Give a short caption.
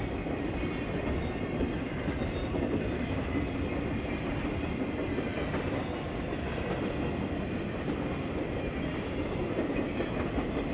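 Triple Crown RoadRailer trailers rolling past on their rail bogies: a steady, loud rumble of steel wheels on wet rails that holds unchanged throughout.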